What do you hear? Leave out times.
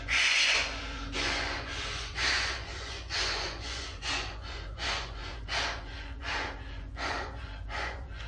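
A man breathing hard under strain during a set of dumbbell pull-overs.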